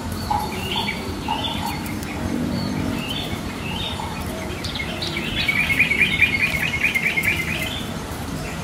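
Birds chirping in the background, short rising calls repeated about once a second, with a fast trill of rapid notes about five seconds in, over a steady low background hiss.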